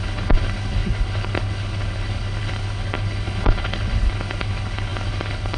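Steady hiss and low hum of an old film soundtrack with no programme sound, broken by two sharp clicks about three seconds apart.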